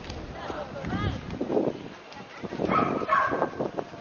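Nearby people talking, with short high-pitched calls about a second in and again near the end.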